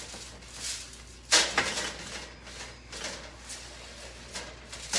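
An oiled paper towel rubbing and scraping over a metal wire roasting rack and the foil-lined sheet pan under it, in short strokes. About one and a half seconds in there is a sharp metal clatter, the loudest sound, as the rack is set back down on the pan.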